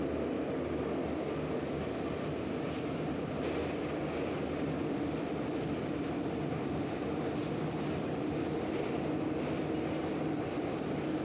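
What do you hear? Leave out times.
Em-series metro train (1975–76 Em-501/Ema-502 cars) running through a tunnel, heard from inside the car.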